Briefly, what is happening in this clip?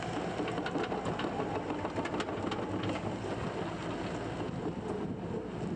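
Takeuchi TB290 compact excavator's diesel engine running, with clanking and crunching as the machine works its tracks over gravel.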